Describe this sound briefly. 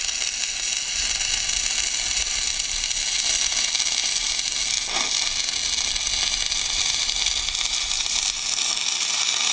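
Electric arc welder running one continuous bead: a steady crackling sizzle, which is the full seam being laid after two tack welds.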